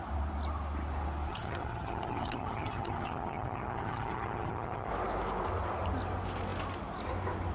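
Light clicks and taps of a hand arranging raw fish on a woven bamboo tray, over a steady outdoor rush with a low wind rumble on the microphone that comes and goes. The sound cuts off suddenly near the end.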